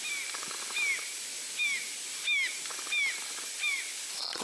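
Flock of geese calling at a distance: short, high, falling calls repeated roughly every half second to second. A brief rustle with a sharp click near the end.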